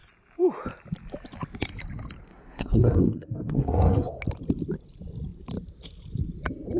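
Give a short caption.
Seawater sloshing, gurgling and splashing against a camera held at the water's surface.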